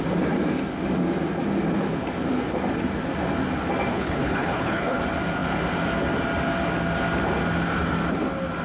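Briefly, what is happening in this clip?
Running noise of a Tokaido Line train at speed, heard from inside the carriage: a steady rumble of wheels on rail with clickety-clack from the track.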